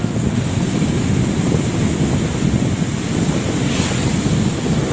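Steady low rumble of wind buffeting the microphone, mixed with the running and road noise of a moving vehicle. Oncoming vehicles pass about three and a half seconds in and again near the end.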